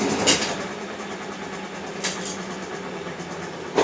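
Home-built buggy's motor and drivetrain running unloaded, a steady low hum that drops in level about a second in, with a couple of light clicks.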